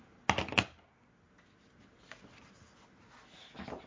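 Handling noise from a small plastic jar of heat and stick powder and craft supplies on a tabletop: two sharp knocks about half a second in, then quiet apart from a faint tick, and a few softer clatters near the end.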